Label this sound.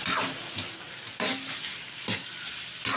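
wok stirring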